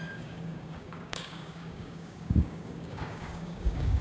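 A single sharp click about a third of the way in, a light switch being flicked as the room is darkened, then a low thump like a footstep, over a steady low hum.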